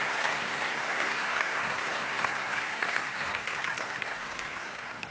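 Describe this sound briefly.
Large crowd applauding steadily.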